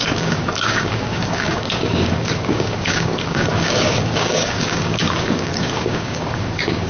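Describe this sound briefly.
Close-up chewing of a mouthful of rice with crunchy vegetables, eaten by hand.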